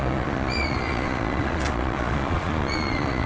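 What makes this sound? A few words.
bird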